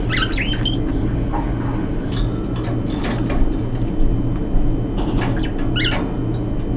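Caged pet parakeets, a budgie and a lineolated parakeet, giving a few short soft chirps, one near the start and another about five and a half seconds in, among light scattered clicks and taps, over a low steady hum.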